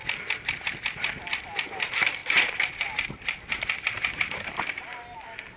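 Airsoft gunfire: a run of sharp clicks, several a second, thinning out near the end.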